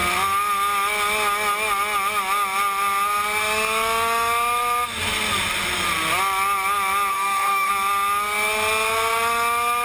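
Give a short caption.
Onboard sound of a Yamaha KT100 two-stroke kart engine racing.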